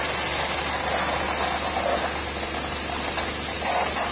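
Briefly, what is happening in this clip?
Touchless car-wash gantry's high-pressure water jets spraying onto a foam-covered car at the water rinse stage.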